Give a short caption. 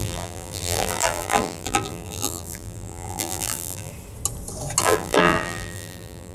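Handling noise as a flat cut-out shape is hung on a hook and adjusted by hand: a run of small clinks, scrapes and knocks.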